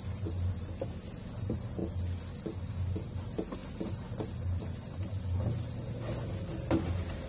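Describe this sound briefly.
Steady high-pitched shrilling of insects, with faint scattered clicks and knocks as a plastic tap's nut is threaded on by hand inside a plastic bin.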